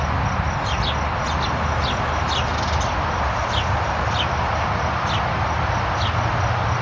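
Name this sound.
songbird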